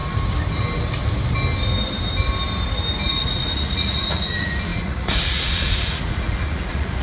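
ACE commuter train of bi-level passenger cars rolling slowly to a stop at the platform, with a steady low rumble and a faint high wheel squeal. About four and a half seconds in, a sudden loud burst of air hiss lasts about a second.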